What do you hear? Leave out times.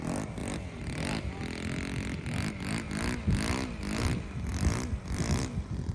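OS FS-120 single-cylinder four-stroke glow engine of a quarter-scale model Cub, turning a 14x8 propeller.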